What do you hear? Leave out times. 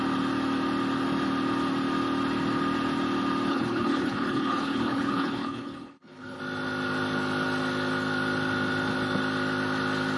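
Small motorcycle engine running steadily at cruising speed, heard from the rider's seat with a constant droning note.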